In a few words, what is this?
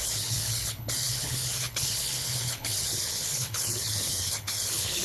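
spray can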